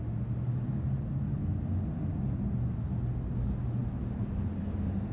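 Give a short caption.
Steady low rumble of city street traffic, with a low engine hum that shifts slightly in pitch.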